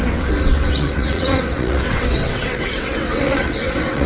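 Mandaçaia stingless-bee drones buzzing in flight around a queen, a steady hum that wavers a little in pitch, over a low rumble.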